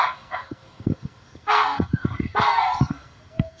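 Great kiskadee giving two short, harsh calls, the first about two seconds in and the second just under a second later, with a few soft taps around them.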